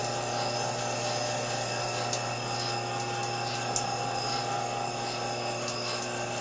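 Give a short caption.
A steady machine hum with hiss and several constant tones, and a couple of faint ticks.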